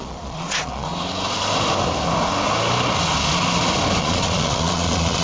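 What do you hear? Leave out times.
Peugeot 306 car engine revving up and down as the car drives through mud and puddles, growing louder as it approaches, with spray and tyre noise rising alongside.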